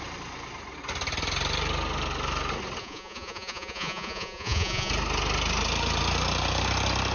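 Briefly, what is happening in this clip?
Farmtrac 60 tractor's diesel engine running under load as it works over heaped soil, its loudness swelling and easing off several times as the throttle and load change.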